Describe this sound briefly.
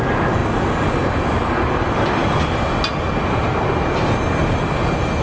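Jet engine noise of a Boeing 777-300 climbing away after takeoff.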